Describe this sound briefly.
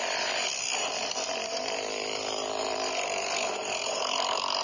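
Motor scooter engines running and revving on open sand.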